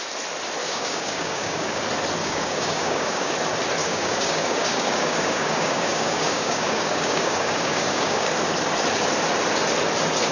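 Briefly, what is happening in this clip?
Heavy monsoon rain pouring onto a roof and gutter as a steady hiss.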